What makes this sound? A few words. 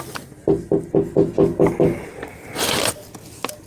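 knocking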